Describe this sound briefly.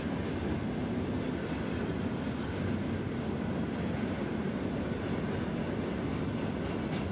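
Freight train's open-top gondola wagons rolling past at speed: a steady rumble and clatter of steel wheels on the rails.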